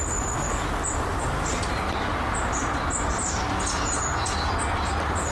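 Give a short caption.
Small birds chirping throughout with many short, high calls, some of them falling in pitch, over a steady low rumble.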